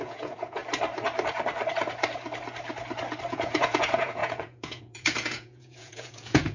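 A thin stirrer scraping rapidly around the inside of a plastic measuring jug as thickened melt-and-pour soap is given a good stir, stopping about five seconds in. A couple of short, sharp knocks follow near the end.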